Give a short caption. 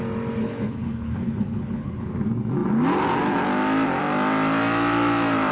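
Drag-racing engines running and revving, heard in several short clips with abrupt cuts between them.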